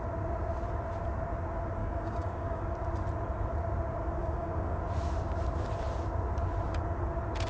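A distant train's locomotive drone: a steady low rumble and hum, with a few brief faint rustles in the second half.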